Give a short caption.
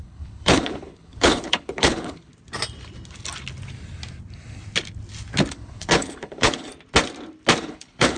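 Claw hammer smashing a broken plastic calculator on a rusty metal tabletop.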